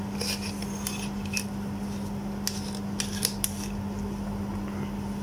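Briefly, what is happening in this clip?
Small metal clicks and scrapes, a dozen or so scattered short ticks, as the loose threaded tail-end switch section of a handheld rechargeable torch is turned and worked by hand. A steady low hum runs underneath.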